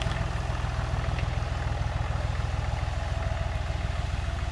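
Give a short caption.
Small vintage farm tractor engine running steadily under load while skidding cedar logs.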